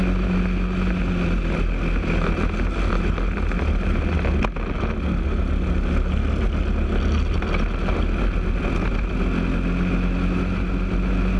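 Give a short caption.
Briggs & Stratton LO206 single-cylinder four-stroke kart engine running hard, heard onboard the kart.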